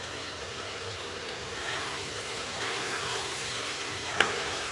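Pork cubes sizzling in a pot, with a steady hum underneath. From about halfway through, a metal ladle stirs and scrapes the meat against the pot, with one sharp clank near the end.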